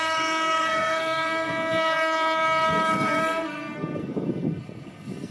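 Horn of an approaching Indian Railways locomotive sounding one long, steady blast of about four seconds, starting sharply. A low rumble of the oncoming train follows.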